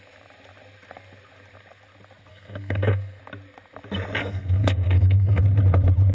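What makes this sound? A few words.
wind rumble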